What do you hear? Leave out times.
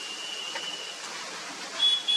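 Jalebis deep-frying in a large pan of hot oil: a steady sizzling hiss.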